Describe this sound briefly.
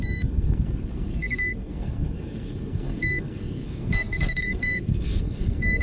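Handheld metal-detector pinpointer beeping in short high tones as it is probed through beach sand, signalling buried metal. The beeps come in separate groups.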